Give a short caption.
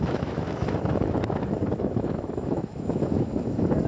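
Wind buffeting the microphone over the low rumble of a moving vehicle. The noise is steady and loud.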